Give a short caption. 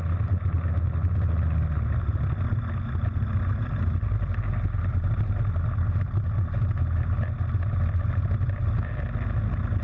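Honda GX160 single-cylinder four-stroke engine running hard and steady under race load, heard close up from a camera mounted on the machine itself.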